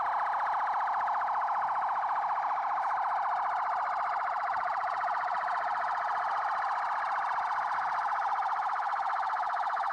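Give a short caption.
Several police vehicle sirens sounding together, their rising and falling tones overlapping in a steady, unbroken chorus.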